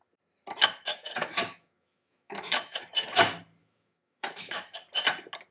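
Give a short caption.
The threaded handle of an antique centrifugal dental casting machine's crank arm being twisted loose by hand.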